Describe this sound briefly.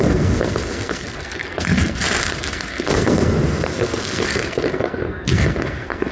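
Many fireworks going off at once: a dense run of bangs and crackling with deeper booms.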